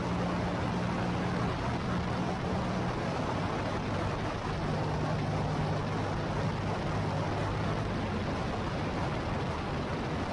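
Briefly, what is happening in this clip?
Motorcycle cruising on a country road: a steady engine hum under a heavy rush of wind noise on the mounted camera.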